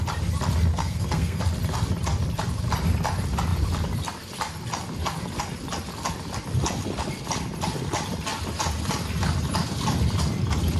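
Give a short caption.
Carriage horse's hooves clip-clopping steadily on cobblestones as it pulls the carriage at a walk, over a low rumble of the carriage wheels on the cobbles.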